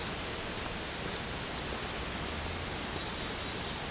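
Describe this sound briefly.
Insects trilling: a steady high-pitched shrill.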